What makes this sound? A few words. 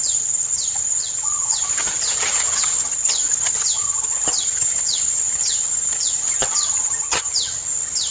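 bird and insects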